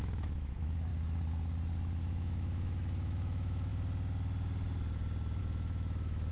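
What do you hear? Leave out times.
Harley-Davidson Breakout 117's Milwaukee-Eight 117 V-twin running through Vance & Hines Eliminator 300 slip-on mufflers, a loud, deep exhaust note at cruising revs.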